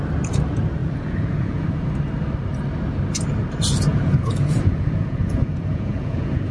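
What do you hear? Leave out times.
Car driving slowly, heard from inside the cabin.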